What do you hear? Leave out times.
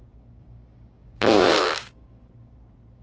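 A series of eight separate farts with short quiet gaps between them.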